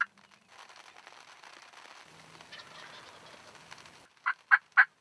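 Wild turkey calling: a single short note at the start, then after a few seconds of soft rustling hiss, four loud yelps in quick succession near the end.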